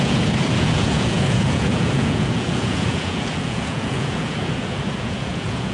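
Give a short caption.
Sea surf washing against a rocky shore.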